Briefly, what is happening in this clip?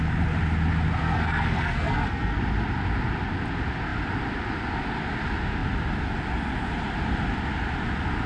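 Continuous road traffic on a multi-lane city avenue, a steady rush of passing cars and tyre noise.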